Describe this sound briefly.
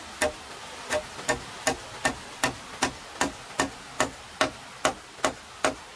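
Even, rapid tapping.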